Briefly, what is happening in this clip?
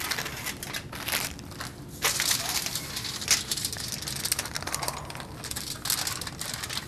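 A plastic tortilla bag and a sheet of aluminum foil crinkling and rustling as a stack of flour tortillas is pulled out and wrapped in the foil. The crinkling comes in irregular handling bursts with occasional sharp crackles.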